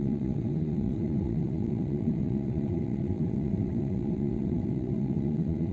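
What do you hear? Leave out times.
Steady engine and cabin noise inside a Boeing 737 jet airliner as it taxis, its engines at low taxi power giving an even hum with a few steady tones.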